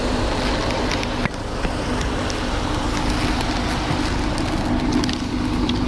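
Motorcycle engine running at low speed, heard through a helmet-mounted camera's microphone with steady wind rumble over it.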